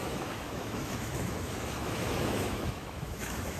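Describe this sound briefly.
Sea surf washing onto the beach.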